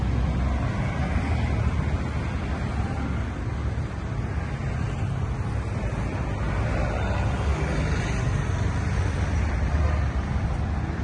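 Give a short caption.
Busy road traffic: a steady rumble of passing vehicles.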